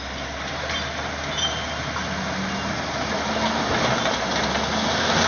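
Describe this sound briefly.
Large diesel crawler crane running, with a low engine drone that rises and falls under loud, steady mechanical clatter and grinding from the machine.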